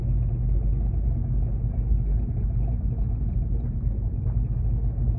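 A car engine idling, a steady low rumble that does not rise or fall.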